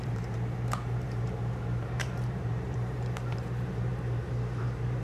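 A steady low hum fills the room, with a few faint clicks as the lace, tape measure and marker are handled.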